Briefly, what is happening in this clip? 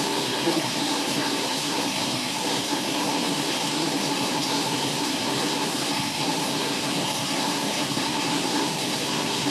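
Steady drone of an aircraft's engines and rushing air heard from inside the cabin in flight, with a constant hum running through it.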